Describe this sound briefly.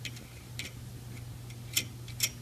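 Sharp, irregular metallic clicks, about a dozen, as a nut is spun by hand onto a threaded lamp rod at the lathe headstock, with a faint steady low hum underneath.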